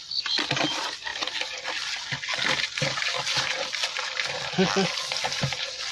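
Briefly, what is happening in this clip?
Live rice-field crabs being picked up by hand from a pile and dropped into a plastic bucket: irregular clicks and scratches of crab shells against each other and the plastic, with rustling of dry rice straw.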